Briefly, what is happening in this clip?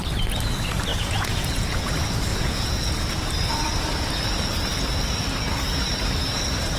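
Designed nature ambience: steady rushing water.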